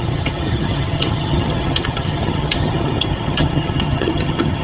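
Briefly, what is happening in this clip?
Sharp plastic clicks and knocks from an Epson L3210 printer's casing as the scanner unit is unclipped and lifted by hand, a dozen or so scattered through.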